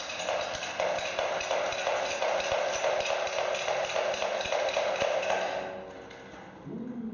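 A metal toy spinning top whirring with a fast, dense rattle that dies away about five and a half seconds in, followed near the end by a short falling tone.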